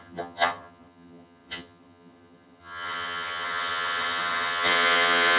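Guitar cable jack clicking as it is plugged into a Marshall MG10 practice amplifier, then the amp buzzing with a steady mains hum from about halfway, which steps up louder near the end as the controls are worked.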